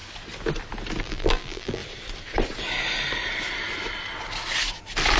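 Handling noise: a few light knocks, then a steady scraping hiss and a short louder rustle, as a box and a sheet of paper are handled.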